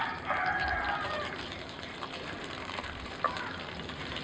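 Oil and butter sizzling in a steel frying pan as cauliflower steaks fry, with a spatula scraping and tapping them and a sharp tap about three and a half seconds in. A chicken calls loudly over it for the first second or so.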